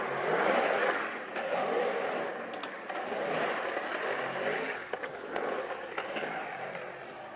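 Skateboard wheels rolling on a concrete bowl, a continuous rumble that swells and fades as the rider carves the walls. A few sharp clicks come in the second half.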